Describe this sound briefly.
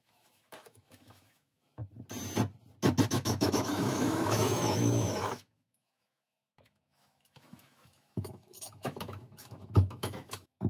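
Copper pipes and fittings being handled and fitted by hand: irregular metallic clinks, knocks and scrapes.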